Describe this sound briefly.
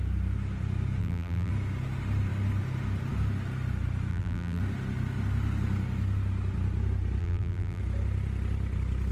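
Triumph Rocket 3 GT's 2,500 cc three-cylinder engine idling steadily, freshly started.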